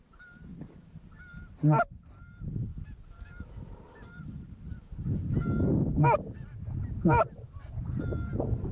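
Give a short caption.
Goose honking.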